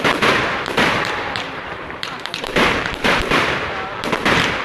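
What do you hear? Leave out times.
Fireworks display: aerial shells bursting in a run of loud bangs that fade out slowly, over a dense, continuous crackling and popping.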